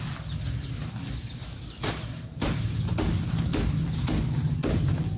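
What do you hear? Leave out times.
A long chopping knife cutting through a bundle of fresh green cattle fodder.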